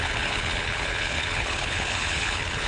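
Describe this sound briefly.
Kawasaki Ninja 250 motorcycle engine running at steady cruising revs, its drone drifting slowly up and down through the curves, under a heavy low rumble of wind on the microphone.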